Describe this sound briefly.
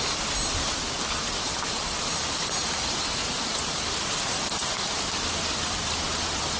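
Steady outdoor hiss of natural ambience, even throughout, with scattered light ticks and taps.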